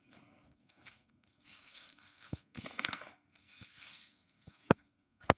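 Rustling, scraping handling noise, with a few sharp clicks and two louder clicks near the end.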